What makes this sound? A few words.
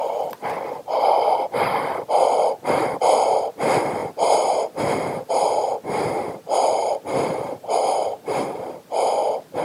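gas mask breathing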